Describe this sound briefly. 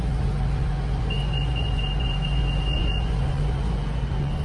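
Steady low hum inside a BTS Skytrain EMU-A1 passenger car standing at a station.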